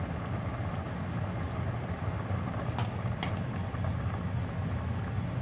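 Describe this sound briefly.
Tomato-based pork stew bubbling at a boil in an uncovered stainless steel pot, over a steady low hum.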